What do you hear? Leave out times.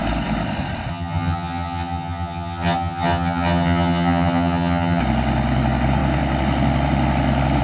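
Ford TW25's six-cylinder turbo diesel running through a straight-pipe exhaust while the tractor turns with a four-furrow plough.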